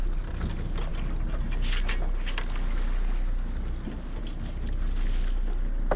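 Fishing charter boat's engine running with a steady low hum, wind buffeting the microphone, and a few faint clicks.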